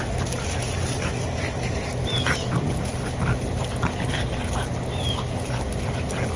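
French bulldog puppies play-fighting, giving a few short, high squeals and yips over a steady low hum.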